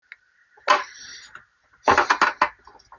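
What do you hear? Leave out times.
Fingers working a chrome hubcap onto a toy truck's wheel: irregular small clicks, taps and scrapes of metal on plastic, coming in short clusters with gaps between them.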